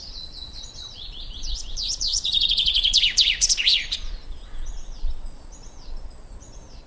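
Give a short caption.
Wild songbirds singing.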